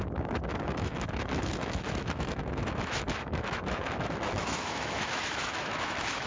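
Wind buffeting the microphone: a loud, gusty rushing noise throughout.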